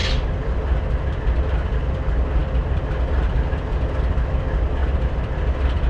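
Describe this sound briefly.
GE diesel locomotives idling with a steady low drone.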